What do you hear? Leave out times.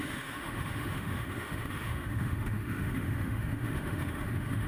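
Loud wind buffeting the helmet camera's microphone in skydiving freefall.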